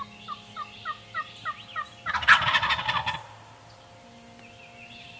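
Wild turkey calling: a quick run of about seven short yelps, then a loud gobble a little over two seconds in that lasts about a second.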